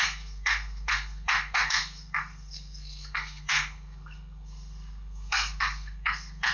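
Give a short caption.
Chalk writing on a chalkboard.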